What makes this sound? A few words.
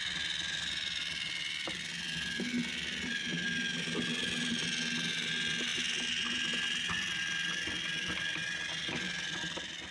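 small motor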